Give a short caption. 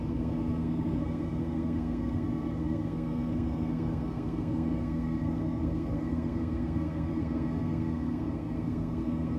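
Boeing 737-800's CFM56-7B jet engines at high thrust, heard inside the forward cabin: a steady rush with several fixed buzzing tones, the 'buzzsaw' noise of the fan blade tips running supersonic.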